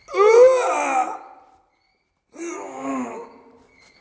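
A person's voice giving two drawn-out, wavering wailing cries with no words, each about a second long; the second, starting about two and a half seconds in, is quieter.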